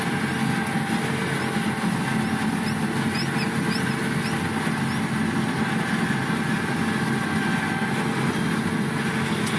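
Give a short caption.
John Deere 3520 sugar cane harvester running at work: a loud, steady machine drone with a constant higher whine over it, unchanging throughout.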